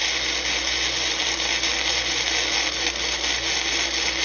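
MIG welding arc from a YesWelder MIG welder running gasless flux-core wire on eighth-inch steel, giving a steady crackling hiss. The arc is running well now that the wire speed has been turned down: "that's better".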